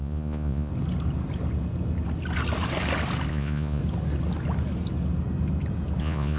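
Steady low rumble of wind on the microphone by a river, with two short splashy swishes of water, one about two and a half seconds in and one near the end.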